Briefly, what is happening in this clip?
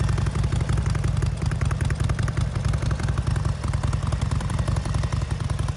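2009 Harley-Davidson XL1200 Sportster's air-cooled 1200 cc V-twin running steadily at idle, heard close to the engine.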